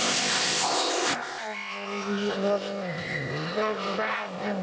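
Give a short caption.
Rally-prepared Citroën C2 hatchback engine revving hard and dropping back again and again as the car runs a tight slalom between cones. The tyres squeal at times.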